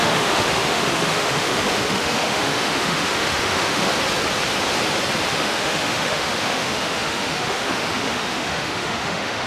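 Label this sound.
waterfall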